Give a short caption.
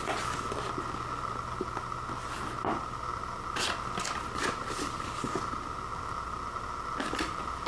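Handling noise from unpacking a heating pad: paper inserts and packaging rustling and crinkling, with scattered clicks and taps.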